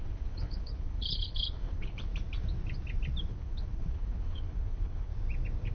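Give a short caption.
Baby chicks and ducklings peeping softly and sporadically, short high chirps scattered throughout.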